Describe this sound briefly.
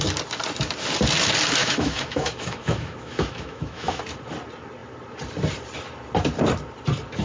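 Rustling and crinkling of packing material with scattered knocks.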